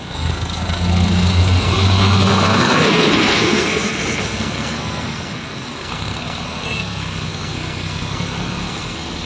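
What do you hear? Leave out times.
Heavy diesel trucks on the road.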